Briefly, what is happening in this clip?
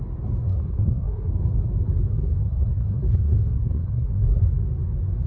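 Steady low rumble of a moving car, road and engine noise heard from inside the cabin.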